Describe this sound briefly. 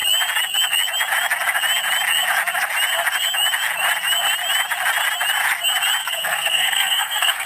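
Wood frogs calling in a dense, unbroken spring breeding chorus, many short calls overlapping.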